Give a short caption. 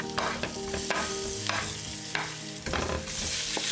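Mushrooms, shishito peppers and salmon frying in butter in a nonstick pan, a steady sizzle with spatula clicks and scrapes against the pan.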